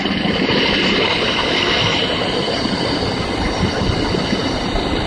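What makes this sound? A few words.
blowtorch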